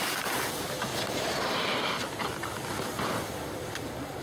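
Skis hissing and scraping across snow as a skier slides down and slows, the scrape swelling about two seconds in, with a couple of light clicks.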